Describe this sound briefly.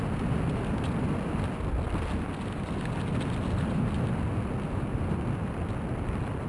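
Steady wind rush on the microphone of a camera riding on a moving bicycle, mixed with the rolling noise of tyres on a crushed-stone trail.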